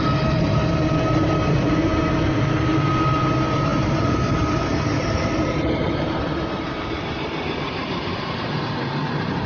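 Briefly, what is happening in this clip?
Ambient drone soundscape.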